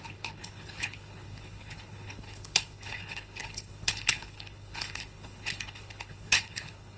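Thin dry pretzel sticks clicking against a hard plastic lunchbox tray and snapping as they are broken to fit, a run of light irregular taps with a few sharper cracks.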